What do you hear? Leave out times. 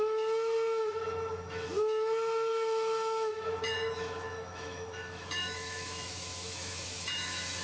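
Steam whistle of the 4-4-0 steam locomotive Eureka & Palisade No. 4 sounding two blasts.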